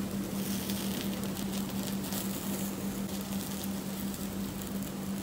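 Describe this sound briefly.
A spoon breaking the thin baked crust of a soufflé and sinking into its soft, airy crumb.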